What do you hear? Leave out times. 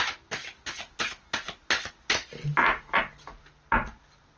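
A deck of tarot cards being shuffled by hand.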